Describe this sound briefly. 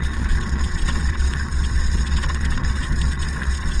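Riding noise of a fatbike on packed snow: the wide tyres rolling and wind on the action camera's microphone make a steady low rumble.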